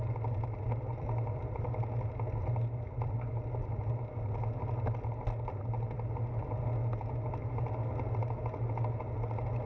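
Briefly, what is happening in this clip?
Steady low rumble of a bicycle in motion, made by wind and road vibration picked up through a handlebar-mounted GoPro Hero 4, with scattered small clicks and knocks.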